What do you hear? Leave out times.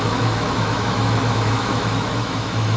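Steady mechanical hum and air noise of workshop ventilation, with a strong low drone.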